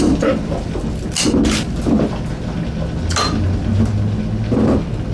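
Kitchen scissors snipping radishes off their leafy stems, with light knocks on a plastic cutting board: a few separate sharp snips and clicks a second or two apart.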